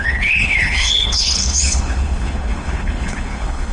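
A songbird singing a short phrase of chirps and sweeping whistles in the first two seconds, over a low steady hum.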